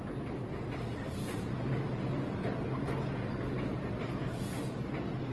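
An R142 subway train on the 2 line running past on the express track: a steady, loud rumble of wheels on rail with repeated clacks as the wheels cross rail joints.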